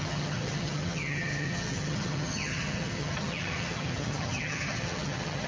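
Newborn macaque giving four short, high-pitched calls that each fall in pitch, the first about half a second in and held longer than the rest: distress calls of an infant being grabbed and held by an adult female. A steady low rumble runs underneath.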